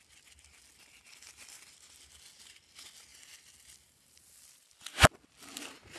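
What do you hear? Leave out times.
Hands handling and squeezing small plastic toy containers over a glass bowl of foam beads: scattered plastic clicks, crinkles and rustles.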